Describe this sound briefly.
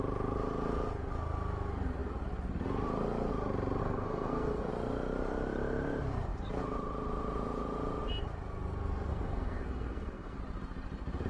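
Motorcycle engine running while riding.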